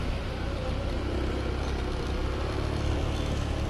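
A moving road vehicle's engine running steadily, with road and wind noise over it. A faint steady tone comes in about a second in.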